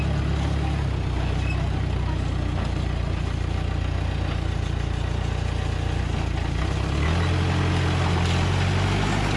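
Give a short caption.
Case 450C crawler dozer's diesel engine running steadily as the machine is operated and driven.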